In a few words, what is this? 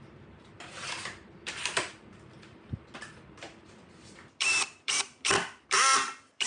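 cordless screwdriver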